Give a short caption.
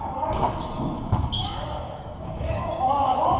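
Basketballs bouncing on a hardwood gym floor during a game, repeated thumps echoing in a large gym hall, with players' voices calling out.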